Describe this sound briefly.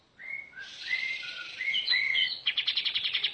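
Ochraceous bulbul calling: short slurred whistled notes alternating with three spells of rapid, harsh chattering.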